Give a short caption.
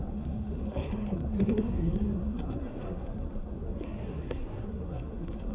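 Light metallic clicks and jingling from a chatterbait's bladed jig and hooks as it is worked free of a smallmouth bass's mouth by hand, over a steady low hum.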